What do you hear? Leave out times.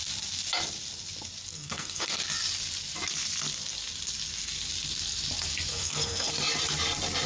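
Sardines sizzling in a little oil on a cast-iron tawa, a steady hiss, with a metal spatula scraping and tapping the pan at irregular moments as the fish are turned.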